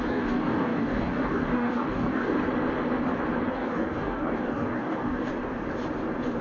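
HO-scale model trains running on the layout's track: a steady hum and rumble with faint, scattered clicking.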